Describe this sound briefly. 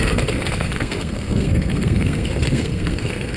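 Wind buffeting the microphone of a helmet-mounted camera on a fast mountain-bike descent, over the rumble of tyres on a dirt and leaf-litter trail. Short clicks and rattles from the bike come through throughout.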